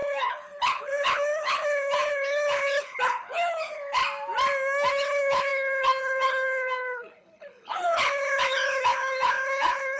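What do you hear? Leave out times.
Several Chihuahuas howling together in long, held, wavering howls at slightly different pitches.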